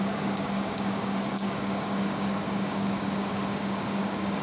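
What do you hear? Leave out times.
Steady airliner cabin hum of a Boeing 757 at the gate: the air-conditioning and ventilation blowing, with a constant low tone underneath.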